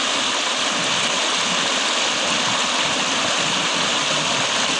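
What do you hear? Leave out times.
A fast stream of rainwater rushing and splashing through a bamboo-framed fishing net.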